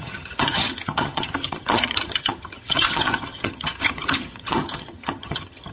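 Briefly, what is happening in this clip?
Irregular small clicks, taps and rustling scrapes of hands handling an opened plastic remote controller, pushing antenna cables through its top opening.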